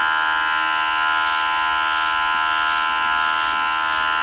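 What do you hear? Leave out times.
Small cordless battery-powered airbrush compressor running continuously with a steady, high-pitched buzz while the airbrush trigger is held open and spraying paint, with a light hiss of air. It keeps running without a break under continuous air draw.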